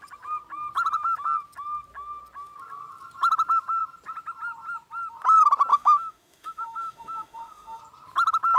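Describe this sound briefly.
Zebra dove (perkutut) singing.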